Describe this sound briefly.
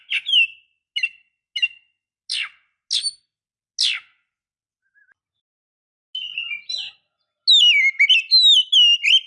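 Oriental magpie-robin (kacer) singing: a string of short, sharp notes.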